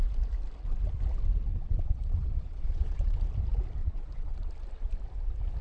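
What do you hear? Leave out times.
Fast-flowing river water rushing steadily, heard as an even noisy rush with a heavy low rumble.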